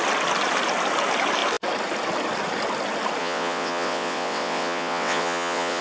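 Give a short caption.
Water of a partly frozen river running, a steady rushing hiss, broken by two brief dropouts.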